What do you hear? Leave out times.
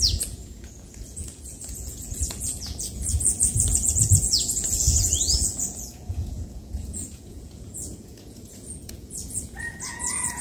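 Bananaquits singing in repeated bursts of rapid, very high-pitched buzzy trills, with a few quick downward-sweeping notes: the agitated, territorial singing of birds squaring off at a caged bananaquit.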